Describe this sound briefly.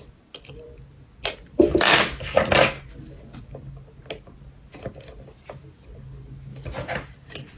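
Small metallic clicks and scrapes of a lock pick and tension wrench working the pin stack of an APECS euro profile cylinder during single pin picking. The clicks come irregularly.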